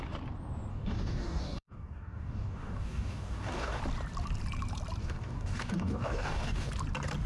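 Water trickling and dripping off a magnet-fishing magnet and the scrap stuck to it as it is hauled by rope up out of a canal, with a few knocks as the catch comes onto the bank.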